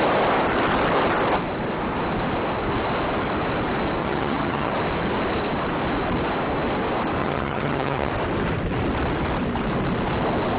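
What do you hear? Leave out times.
Wind rushing over the microphone and tyre noise on asphalt from a loaded touring bicycle coasting fast down a steep 7% highway descent.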